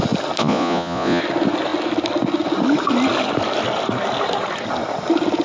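Shallow sea water lapping and trickling close to the microphone, with a few sharp splashes about the start. A low buzzing hum comes in for a second or two early on and again from about two-thirds of the way through.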